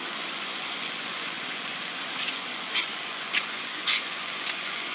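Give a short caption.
Steady hiss of forest background noise.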